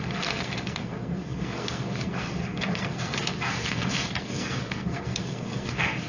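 Gloved hands handling a canvas and the plastic sheeting under it: faint scattered clicks and rustles over a steady low hum.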